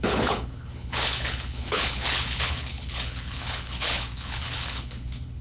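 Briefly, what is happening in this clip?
Rustling and crinkling of a clear plastic bag being handled.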